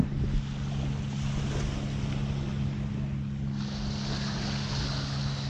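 Wind buffeting the microphone over a steady low engine drone. About three and a half seconds in, the hiss of small waves washing up on the beach comes in.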